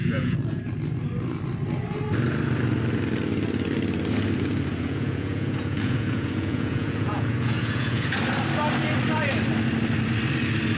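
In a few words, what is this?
motorcycle engine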